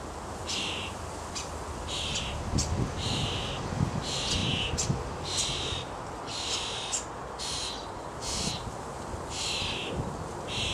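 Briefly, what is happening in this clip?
Fledgling common starling begging.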